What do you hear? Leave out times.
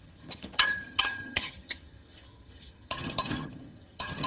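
Metal slotted spoon scraping and knocking against a metal pan while stir-frying vegetables, over a steady frying sizzle.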